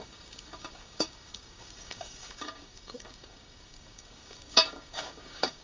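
Campfire and glowing charcoal crackling, with scattered sharp pops and snaps; the loudest snap comes near the end.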